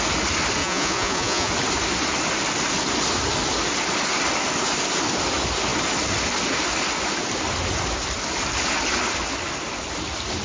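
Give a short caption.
Wind-driven lake waves washing and breaking against a rocky shore, swelling and easing in surges, with gusts of wind buffeting the microphone as a low rumble.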